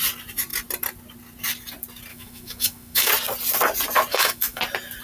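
Paper rustling and sliding as a picture book's page is turned and the book handled, in short scratchy bursts that are busiest in the second half.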